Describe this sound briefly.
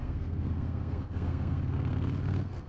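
Harley-Davidson cruiser's V-twin engine running steadily as it rides along at road speed, heard from the rider's seat, with wind rush over the microphone.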